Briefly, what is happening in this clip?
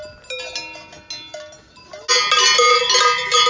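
Many cowbells hanging from the collars of grazing cattle, clanking and ringing irregularly in an overlapping jumble.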